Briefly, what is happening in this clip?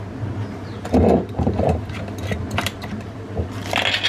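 Kitchen handling sounds.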